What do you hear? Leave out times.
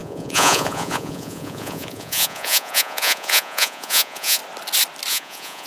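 Hand ice auger grinding and scraping as it is cranked through lake ice.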